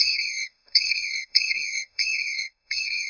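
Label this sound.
chirp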